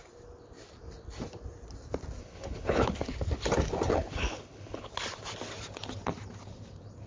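Light handling noises from a hand working close to the microphone: scattered clicks and rubbing, busiest from about two and a half to four and a half seconds in, with a single click later on.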